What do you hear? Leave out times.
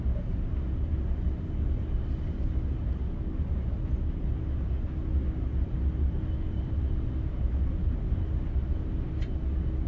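KTX high-speed train running at speed, heard from inside the passenger cabin: a steady low rumble with a faint steady hum and an occasional faint tick.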